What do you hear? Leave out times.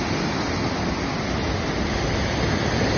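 Rough sea surf breaking on a pebble beach: a steady rushing wash that swells and eases slowly as the waves come in.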